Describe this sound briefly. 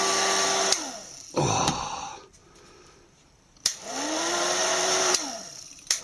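Vintage Siemens hairdryer's fan motor running with a steady whine.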